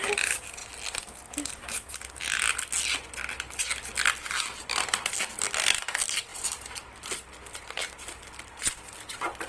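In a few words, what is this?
plastic film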